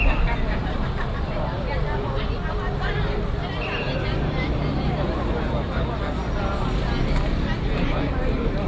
Zhongzheng Rd., Baozhong Township - Firecrackers and fireworks
Firecrackers and fireworks, Many people gathered at the intersection, Traffic sound